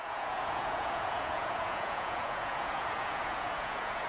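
A steady rushing hiss of noise, swelling in at the start and fading away near the end.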